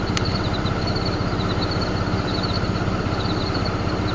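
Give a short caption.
Rural outdoor ambience.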